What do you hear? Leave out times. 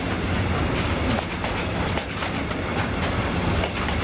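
Container freight train's flat wagons rolling past: a steady heavy rumble of wheels on rail, with clickety-clack as the wheels cross the rail joints.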